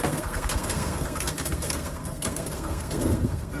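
Domestic pigeons cooing, with many short clicks and rustles mixed in.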